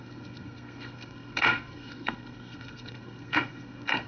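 A few short, sharp clicks and taps from bread and dishes being handled at the table, the loudest about one and a half seconds in and a quick pair near the end, over a faint steady electrical hum.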